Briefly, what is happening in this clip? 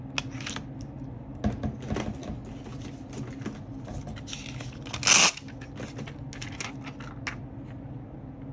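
Stationery and paper handling while a paperback is annotated: faint scratching and rustling.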